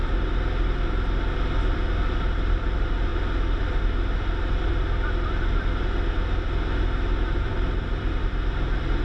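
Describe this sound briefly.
Light single-engine piston aircraft's engine and propeller droning steadily in flight, heard from inside the cockpit.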